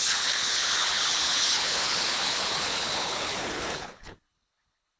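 High-power rocket motor burning, heard from a camera riding on the rocket: a loud, steady rush of noise that starts abruptly and cuts off suddenly about four seconds in at motor burnout, leaving only faint noise.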